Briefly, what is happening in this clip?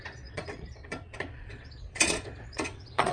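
Makita 18V cordless impact driver hammering in several short bursts as it undoes seat-base bolts.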